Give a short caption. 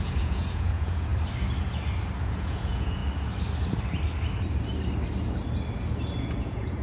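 Songbirds chirping and singing.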